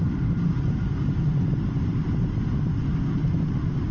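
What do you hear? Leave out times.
Jet airliner's engines heard from inside the cabin over the wing during the climb: a loud, steady, low rumble.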